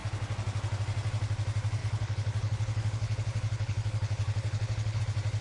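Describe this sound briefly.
Yamaha YZF-R3's 321 cc parallel-twin engine idling steadily through its exhaust, with no revving. Its level swells and fades gently a couple of times.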